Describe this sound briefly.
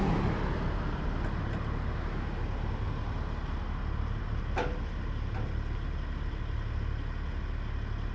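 Peterbilt 379 truck's diesel engine idling steadily.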